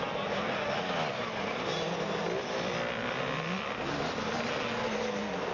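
Several 250cc two-stroke motocross bikes racing together, their engines revving up and down in overlapping pitches as the riders work the throttles through the turns and downhill.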